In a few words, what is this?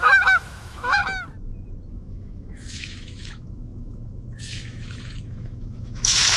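goose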